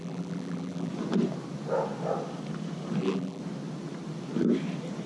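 A fillet knife works through a gafftopsail catfish on a plastic cooler lid. Two sharp knocks come about three seconds apart, the second the louder, with a few short muffled sounds in between.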